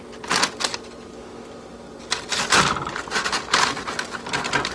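A silicone chocolate mold being bent and handled to pop out set chocolate pieces: a couple of soft rustles about half a second in, then from a little after two seconds an irregular run of crackly rustles and clicks, the loudest near three seconds.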